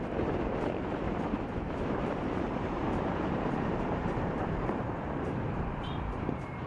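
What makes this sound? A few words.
wind noise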